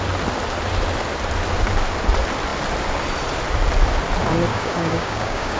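Steady rain falling, an even hiss, with a low rumble underneath. A faint voice murmurs briefly near the end.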